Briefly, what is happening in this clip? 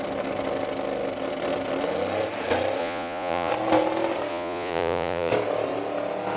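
Two first-generation Chevrolet Camaro drag cars at full throttle, launching and accelerating hard down the strip side by side.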